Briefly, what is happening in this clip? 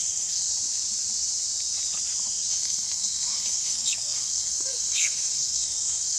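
A steady high insect drone, with four short, high squeaks that fall quickly in pitch.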